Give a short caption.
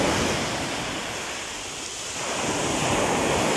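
Small sea waves breaking and washing up a pebble beach.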